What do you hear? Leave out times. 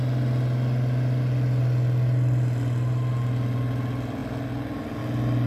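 Turbocharged International Harvester tractor engine running at full load while pulling a weight-transfer sled, a loud, steady drone.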